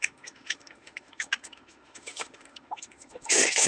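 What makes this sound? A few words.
eating noodles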